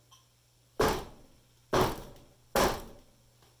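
A hammer striking a wet puddle of acrylic paint on a stretched canvas three times, the blows about a second apart, each a sharp hit that dies away quickly.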